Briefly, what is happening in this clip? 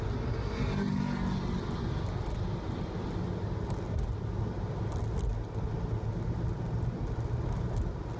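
Porsche 911 Targa's flat-six engine running at low revs on light or closed throttle as the car slows to around 20 mph, heard from inside the cabin with wind and road noise.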